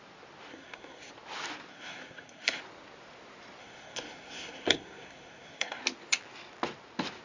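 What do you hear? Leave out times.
Clicks and scrapes of a screwdriver and small steel parts being worked at the back of an AK-47 receiver while the wooden buttstock's screws are taken out.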